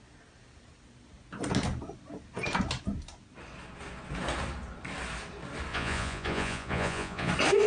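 Light knocks and rattles, then a steady noise, with a short burst of laughter near the end.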